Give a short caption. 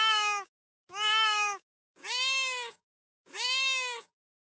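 Recorded cat meows from a phone soundboard app.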